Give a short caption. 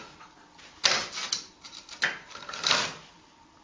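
Toilet paper rustling and crinkling in irregular bursts as a kitten paws at it and pulls it off the roll.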